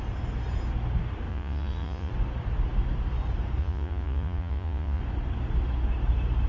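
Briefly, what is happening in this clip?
Steady low rumble and hum of harbour-side outdoor ambience, with a faint hiss above it and no distinct events.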